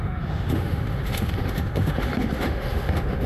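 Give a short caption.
Cardboard boxes and boxed goods being shifted and knocked about in a car's cargo area: a scatter of light knocks and rustles.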